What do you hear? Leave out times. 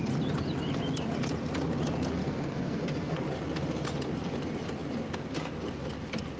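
Ride-on miniature train rolling past close by: a rumble of its wheels on the track with irregular clicks and clacks.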